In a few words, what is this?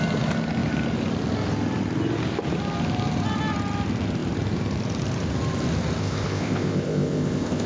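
motorcycles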